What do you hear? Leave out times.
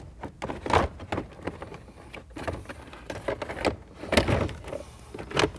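Jeep Wrangler JK's plastic factory dash bezel being fitted and pressed into place: a series of irregular plastic clicks, knocks and rubbing.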